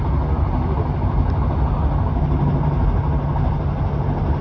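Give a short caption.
Steady running noise inside a moving passenger train: a low engine hum under the rumble of the wheels on the rails, unchanging throughout.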